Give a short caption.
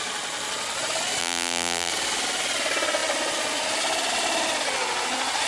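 Scattered light clicks and knocks of handling.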